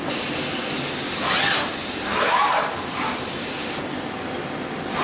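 Vacuum gripper on an industrial robot arm hissing with rushing air as it holds composite textile plies. The hiss starts just after the start and cuts off sharply about four seconds in. The arm's servo motors whine in rising and falling sweeps as it moves.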